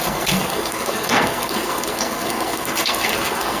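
Tap water running into a sink in a steady stream, with a few sharp knocks and clicks as parts are handled; the loudest knock comes just over a second in.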